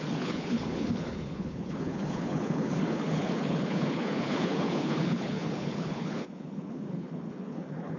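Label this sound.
ocean surf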